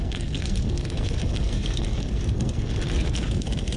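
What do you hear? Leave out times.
Wind rushing over the microphone on a moving bicycle, with tyres rolling over a rough dirt track and a steady run of rattles and clicks as the bike jolts over the bumps.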